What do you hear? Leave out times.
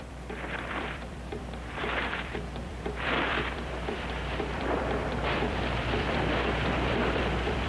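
Rustling and crashing of brush and undergrowth in irregular louder surges, over a hiss that slowly grows louder: something large pushing through the trees. A steady low hum runs underneath.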